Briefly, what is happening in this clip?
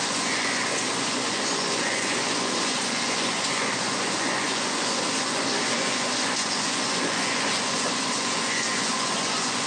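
Steady rain falling, with faint bird chirps now and then.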